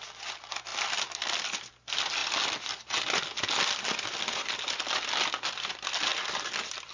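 White wrapping paper being crinkled and pulled open by hand, rustling continuously with a short pause about two seconds in.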